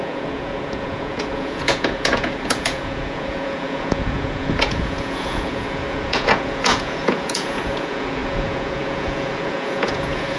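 Scattered sharp clicks and taps from a torque wrench working the fairing screws as they are tightened to 30 inch-pounds, with a steady faint hum underneath.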